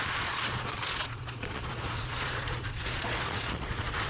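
Rustling and crinkling of a rolled-up woven straw hat being handled and unrolled, busiest in the first second or so and softer after.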